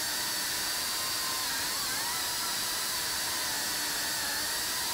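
FPV quadcopter's motors and propellers whining loudly and steadily, the pitch wavering a little as the throttle shifts.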